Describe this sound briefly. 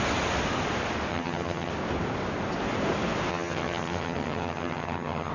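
Ocean surf breaking on a rocky shore.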